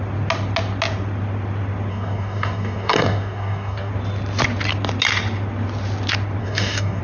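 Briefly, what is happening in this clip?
Sharp clicks and taps of a clear plastic ice-pop mould being handled while clay is pulled out of it.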